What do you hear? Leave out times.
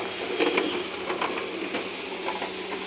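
Rice grains tumbling in and pouring out of a rotating metal drum roaster on a puffed-rice machine: a steady hissing rattle of grains with scattered crackles and clicks, over a steady low machine hum.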